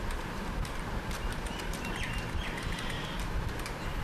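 Irregular clicks of a computer keyboard and mouse as cells are selected and pasted in a spreadsheet, over a low hum of room noise. A brief faint high chirping comes about two to three seconds in.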